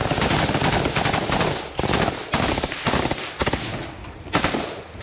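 Assault rifle fired at close range on full auto: a long rapid burst for about the first two seconds, then a string of short bursts.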